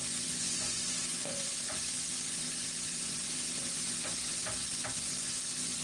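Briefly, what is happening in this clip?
Food sizzling in a frying pan while a spatula stirs and scrapes it, with scattered light clicks and knocks of the spatula against the pan, over a steady low hum.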